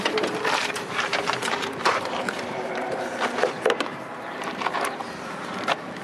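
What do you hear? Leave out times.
Clicks, taps and scrapes of a nut driver working the bolts of a Briggs & Stratton engine's plastic recoil-starter cover, with hands handling the cover.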